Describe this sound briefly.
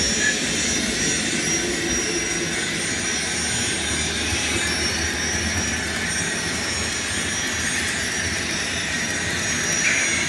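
Onboard sound of an N scale model of the Union Pacific GTEL 26 gas-turbine locomotive, playing a steady jet-like turbine whine and rush.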